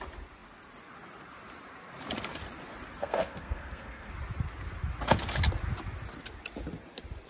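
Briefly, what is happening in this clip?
Dead, punky conifer trunk cracking, creaking and splintering as it is pushed over and broken apart by hand. There are scattered sharp cracks.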